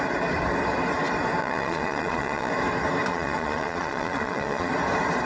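Steady rushing noise of a large stainless steel kettle of wort at a rolling boil, with a couple of light clicks near the middle.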